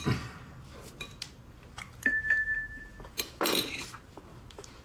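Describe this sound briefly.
Tableware clinking and clattering on a table in a few bursts.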